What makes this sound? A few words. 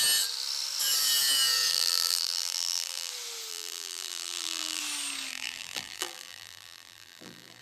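angle grinder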